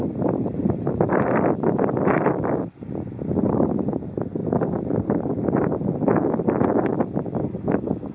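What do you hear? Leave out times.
Wind buffeting the microphone in gusts.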